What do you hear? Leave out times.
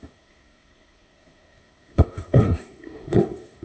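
Embroidery needle and thread pulled through fabric stretched taut in a wooden hoop.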